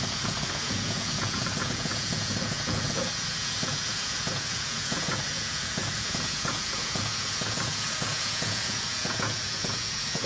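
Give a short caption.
A Weldo WD 600E-12B 12-colour PVC dispensing machine running as its needle head lays liquid PVC into label molds: a steady hiss over a low hum, with small irregular ticks throughout.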